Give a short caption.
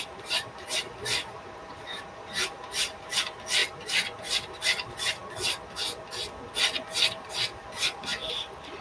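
Graphite pencil sketching on drawing paper.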